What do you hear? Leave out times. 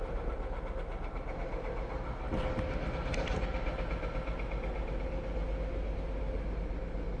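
Steady low rumble with a sustained hum, typical of a large vehicle such as a passing train.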